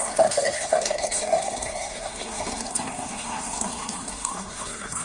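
Water pouring in a steady stream into a clear drinking glass, splashing, with a ringing pitch that rises slowly as the glass fills.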